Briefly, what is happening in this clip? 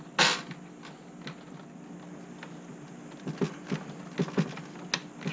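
Irregular plastic and metal clicks and rattles from handling the parts inside an open Alienware Aurora R6 desktop case: a power cable being pressed into the video card and the hinged power-supply cage being moved.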